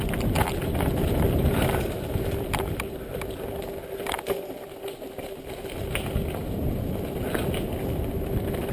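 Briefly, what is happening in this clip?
Mountain bike descending a dirt singletrack, heard from a camera on the rider: tyres rumbling over the dirt and the bike rattling over bumps, with a steady hum underneath.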